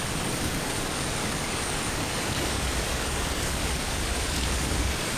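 A steady, even hiss of outdoor noise, with a low rumble that comes in about two and a half seconds in and stops about four and a half seconds in.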